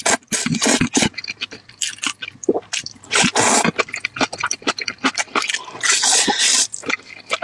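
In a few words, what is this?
noodle slurping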